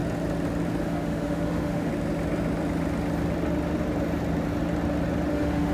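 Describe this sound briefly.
Diesel engine of heavy earthmoving machinery running at a steady speed without revving. A few faint clinks and knocks are scattered through.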